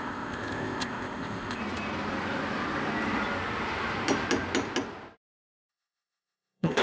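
Metal ring door knocker striking a heavy wooden door: four quick knocks about four and a half seconds in, then, after a moment of silence, three louder knocks near the end. Before the first knocks a steady background hiss runs and then cuts off.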